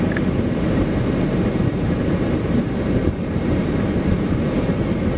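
Steady low rumble inside a vehicle's cabin, engine and road noise with no break or change.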